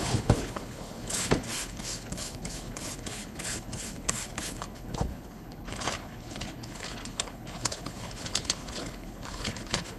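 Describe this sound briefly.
Thin plastic template film crinkling and rustling as it is handled and pressed onto a truck's wet rear window, with scattered light clicks and knocks.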